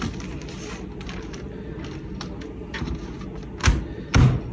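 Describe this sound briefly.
Meat mallet pounding venison backstrap steaks sealed in a plastic bag on a cutting board to tenderize them. After some faint rustling and handling.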